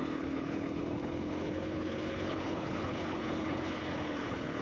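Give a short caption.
KTM 350 EXC single-cylinder dirt bike engine running while being ridden.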